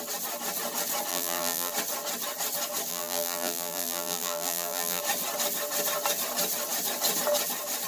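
A few hundred moly-coated, copper-jacketed hollow-point rifle bullets rattling and sliding together as they are shaken back and forth in a paper-towel-lined tray, a continuous dense clatter of small metal pieces that stops suddenly near the end. The shaking slams them against the tray's side to buff the wet moly coating dry and knock leftover water out of the hollow points.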